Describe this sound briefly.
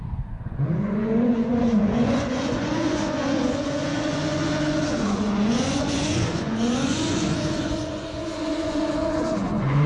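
Turbocharged drift car's engine revving up and down over and over through a drift pass, with its rear tyres squealing and spinning.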